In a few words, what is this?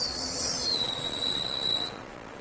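whistle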